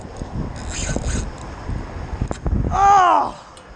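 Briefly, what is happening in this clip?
Spinning reel and rod rattling and scraping as a hooked yellowtail snapper is reeled up to a bridge, with wind on the microphone.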